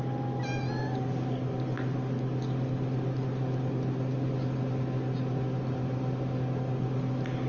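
RagaMuffin kitten giving two short, high-pitched meows, one about half a second in and one near the end, over a steady low hum.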